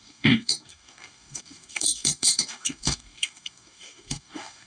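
A person eating chow mein noodles: a loud slurp of noodles about half a second in, then a run of wet chewing and mouth clicks, densest between two and three seconds in.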